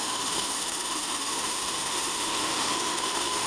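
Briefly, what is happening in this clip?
Round-column milling machine switched on abruptly, its motor and spindle running steadily with a steady whine over a broad hiss.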